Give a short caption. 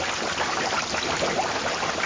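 Whole chickens deep-frying in hot oil.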